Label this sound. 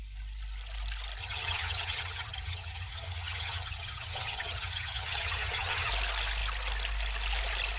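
river water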